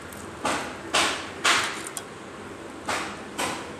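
Short scraping swishes of a ladle in a steel pot as sugar syrup is scooped and poured over fried milk buns: three quick swishes about half a second apart, a pause, then three more.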